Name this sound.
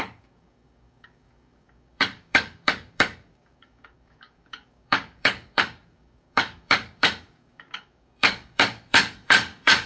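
hammer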